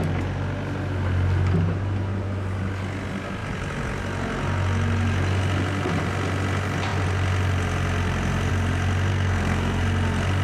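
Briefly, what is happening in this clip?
Doosan DX55W wheeled excavator's diesel engine running steadily under load as it digs and loads soil.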